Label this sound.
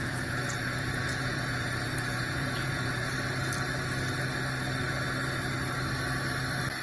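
background noise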